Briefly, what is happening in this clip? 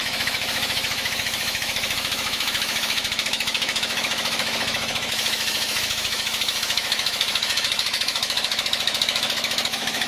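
Sawmill band saw cutting lengthwise through a green log: steady loud running with a fast rattle, which changes abruptly a few times where the footage is cut.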